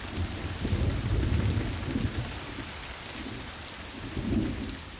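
Heavy rain pouring steadily, with a low rumble of thunder swelling about half a second in.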